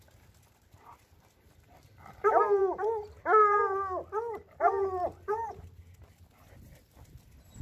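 Bluetick coonhound baying: a run of about six howls, each falling in pitch, starting about two seconds in. The first two are the longest and loudest, and the last ones are shorter.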